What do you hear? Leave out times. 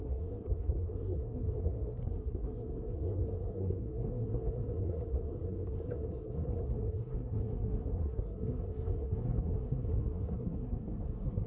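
Wind buffeting the microphone of a camera mounted on a road bicycle ridden at speed, with steady tyre and road noise and a constant droning hum.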